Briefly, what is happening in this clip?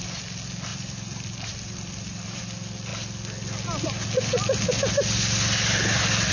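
Water hissing as it sprays under pressure from a broken buried water pipe, over a steady low hum.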